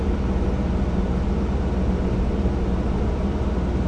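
Steady low hum with a faint even hiss: background room noise, with no other event.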